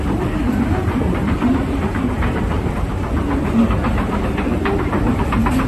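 Hitachi escalator running downward: a steady low mechanical rumble from the moving steps, with short clicks and rattles from about halfway through, more of them near the end.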